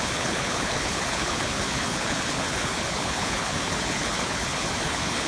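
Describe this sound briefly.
Waterfall pouring down a rock face into a plunge pool: a steady, unbroken rush of falling water.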